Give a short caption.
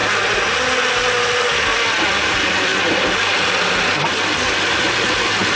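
Uten countertop blender running steadily and loudly at full speed, puréeing chopped tomatoes, onions and garlic into a smooth sauce.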